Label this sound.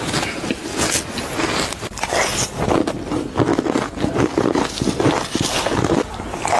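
ice chewing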